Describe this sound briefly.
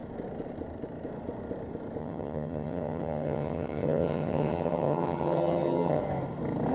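Husqvarna TE 300 two-stroke enduro motorcycle engine being ridden on and off the throttle, its note rising and falling with each rev.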